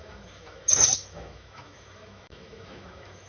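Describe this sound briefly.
Philippine hanging parrot (kulasisi) calling.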